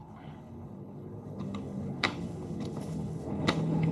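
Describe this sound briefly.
Hands handling a plastic-wrapped mail parcel on a tabletop.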